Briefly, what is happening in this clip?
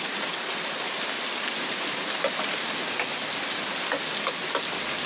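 Rain falling on a shallow puddle over grass, with single close drops plinking now and then.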